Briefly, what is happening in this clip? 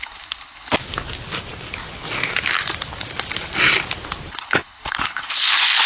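Clear vinyl tubing, full of maple sap, rustling and crinkling as it is handled at the tree.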